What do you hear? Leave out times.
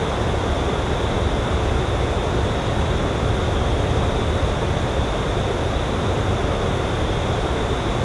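Outdoor lakeside ambience: a steady, even rushing noise with a low rumble underneath and a faint high hiss.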